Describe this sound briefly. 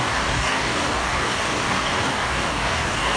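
Steady light rain shower falling, an even hiss with scattered small drip taps.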